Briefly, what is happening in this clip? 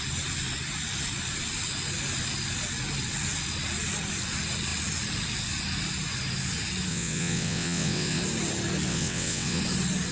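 LPG gas welding torch flame hissing steadily while welding aluminium.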